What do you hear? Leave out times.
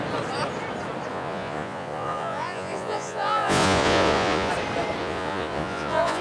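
Fireworks display.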